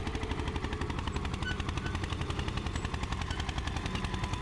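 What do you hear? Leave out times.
Mahindra 235 Airflow tractor's diesel engine running under load as it pulls a nine-tine cultivator through soil, with a fast, even exhaust beat.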